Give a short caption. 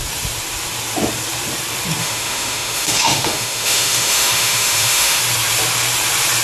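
Metal spatula stirring and scraping a frying vegetable-chop filling of grated beetroot, carrot, peas and mashed potato in an aluminium kadai, over a steady sizzle.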